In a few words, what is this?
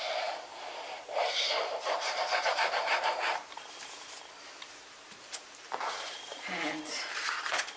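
glue bottle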